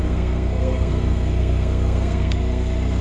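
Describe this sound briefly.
A steady, low, engine-like hum with a few short sharp clicks.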